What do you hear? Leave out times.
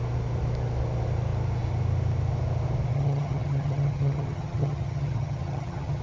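Steady low mechanical hum, even and unbroken.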